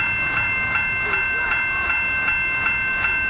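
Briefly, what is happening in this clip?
Railway level-crossing warning bell ringing in rapid, even strokes, with a low rumble beneath it.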